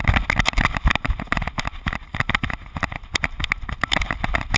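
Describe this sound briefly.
Wind buffeting the microphone of a dog-mounted GoPro, with rapid knocking and rattling of the camera on its harness as the Border Terrier carrying it runs.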